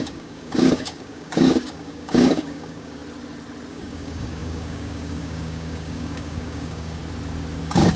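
Stihl 024 AV two-stroke chainsaw being pull-started with the choke set: four quick yanks of the recoil starter rope about a second apart, a pause of several seconds, then two more pulls near the end.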